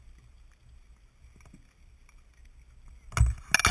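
Low rumble of wind and lake water lapping around a capsized sailing dinghy. About three seconds in come loud knocks and rushing noise on the microphone as the camera is jolted and tips up toward the sky.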